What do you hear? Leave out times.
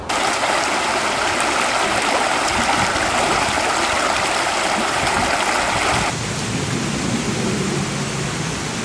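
Shallow rocky brook running fast over stones, a steady rush of water.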